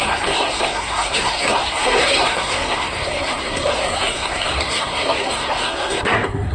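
Thin batter and rinse water pouring and splashing from a steel mixer jar into a steel pot, with small knocks of metal. A sharp knock comes about six seconds in, and the splashing stops.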